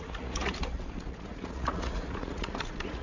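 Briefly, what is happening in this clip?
Electric-assist mountain bike being ridden over rough ground: a steady motor whine that sinks slightly and rises again with pedalling, over a low rumble, with many sharp clicks and knocks from tyres, chain and frame on stones.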